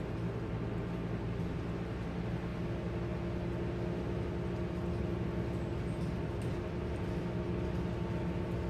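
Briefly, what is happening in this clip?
Scania N230UD double-decker bus engine and drivetrain heard from the upper deck while under way: a steady drone.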